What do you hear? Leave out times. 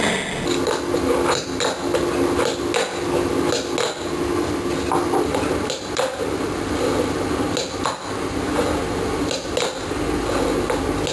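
Fingerboard (miniature finger skateboard) clattering on a hard tabletop and a book.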